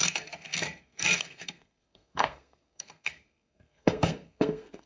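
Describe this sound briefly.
Steel parts of a Gamo Shadow 1000 break-barrel air rifle being handled and fitted together: irregular metallic clicks, knocks and scrapes, with short pauses between.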